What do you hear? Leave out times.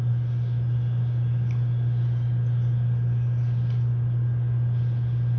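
A steady low hum throughout.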